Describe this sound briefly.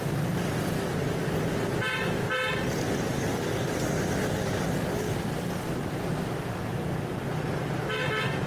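City street traffic: a steady engine and road rumble, with vehicle horns giving several short honks, one of them a quick double toot.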